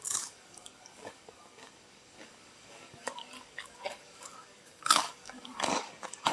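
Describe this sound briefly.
A person biting and chewing crispy fried food with the mouth open to the sound, in irregular crunchy bites.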